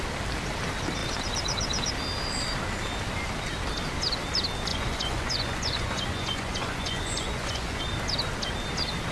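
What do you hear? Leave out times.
Steady rain falling.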